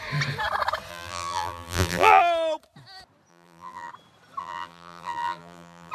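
Domestic turkey tom gobbling: a thump about two seconds in, then one loud, falling, warbling gobble, and later a few short, fainter calls about half a second apart.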